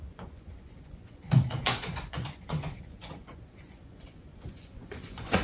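Pastel pencil scratching short strokes on textured pastel paper, a few scattered faint strokes, the strongest about one and a half seconds in and again near the end.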